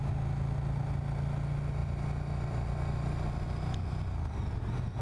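KTM 1290 Super Duke GT's V-twin engine running at a steady cruise on the move, with wind rush over the microphone. The engine note drops slightly about four seconds in as the throttle eases.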